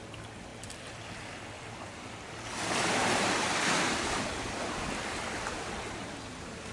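Small sea waves lapping on a pebble-and-sand beach, one wave swelling and breaking about three seconds in, then fading slowly.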